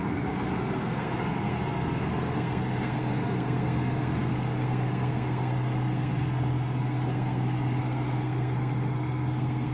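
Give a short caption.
Claas Dominator 98S combine harvester running steadily while threshing wheat: a constant engine hum with the rushing noise of the threshing machinery and straw spreading out the back.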